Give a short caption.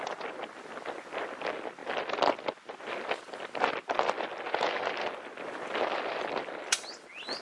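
Footsteps and rustling as people walk through dry brush, uneven and continuing throughout.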